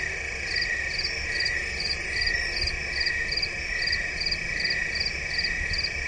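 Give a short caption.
Night-time ambience of chirping insects and frogs.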